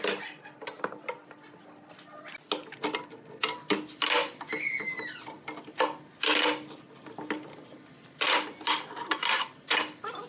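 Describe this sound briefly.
Steel F-style bar clamps being loosened and taken off a wooden workpiece: scattered clanks and knocks of metal clamp bars and jaws.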